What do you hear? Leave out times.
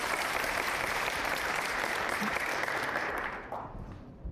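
Audience applauding.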